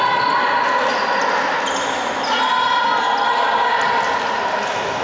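Handball being played on a sports-hall floor: the ball bouncing and striking, with shoes squeaking sharply and footfalls.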